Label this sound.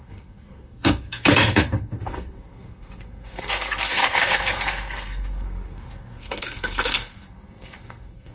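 tongs on plate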